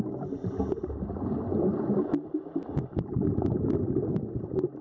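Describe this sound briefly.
Scuba divers' exhaled air bubbling and gurgling, heard underwater, with a brighter rush of breath through the regulator a few times.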